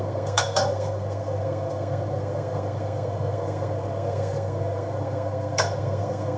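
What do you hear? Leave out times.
Water being scooped out of a stainless steel pot.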